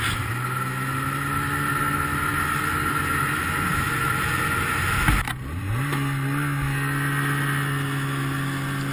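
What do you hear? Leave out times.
Snowmobile engine running under way, heard from the rider's seat: a steady drone that steps up in pitch a few times.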